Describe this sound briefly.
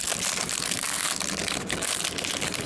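Foil trading-card pack wrapper being torn open and crinkled by hand.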